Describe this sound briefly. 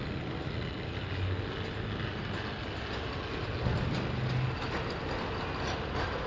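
Märklin tinplate O gauge toy trains running on tinplate track: a continuous metallic rattle and clatter of wheels over the rails, with a steady hum underneath.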